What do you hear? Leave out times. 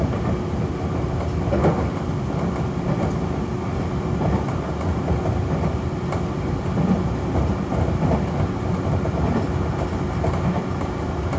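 Nankai Koya Line local train, set 6510F, running along the line between stations, heard from on board: a steady rumble of wheels on rail, with a few rail-joint clacks.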